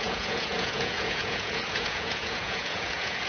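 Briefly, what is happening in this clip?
O gauge model trains running on three-rail track: 4-6-4 Hudson steam locomotives and freight cars rolling along with a steady mechanical running sound of wheels on rail.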